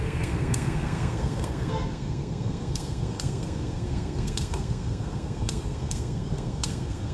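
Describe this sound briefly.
A shuttlecock is kicked back and forth in a đá cầu rally.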